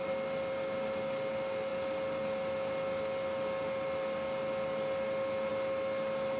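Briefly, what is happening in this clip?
Chipping hammer knocking slag off a freshly laid stainless steel stick-weld cover pass.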